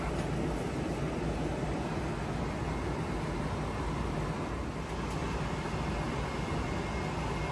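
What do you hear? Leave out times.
Steady cabin noise of a Boeing 777-300ER in flight: the engines and the airflow make an even, continuous rush that is heaviest in the low end. A few faint clicks sound over it.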